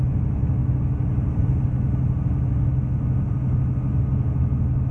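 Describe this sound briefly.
Combine harvester running at a steady working load, a continuous low drone heard from inside its cab while it unloads grain through its auger on the go.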